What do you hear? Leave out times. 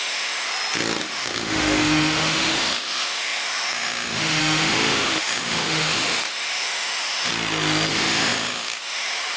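Angle grinder driving a reciprocating chisel attachment: an off-centre cylinder on the spindle strikes the holder, hammering a gouge into wood.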